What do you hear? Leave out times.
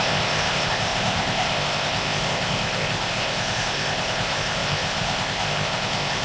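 Boeing 737-700's CFM56-7B jet engines idling on the ground before takeoff, a steady hum under an even rush of air.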